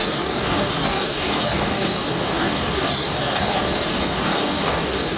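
TAB Wrapper Tornado 40-inch orbital box wrapper running: a steady mechanical rumble from its rotating wrap ring and conveyor rollers as it winds stretch film around a passing load, with a thin high steady whine.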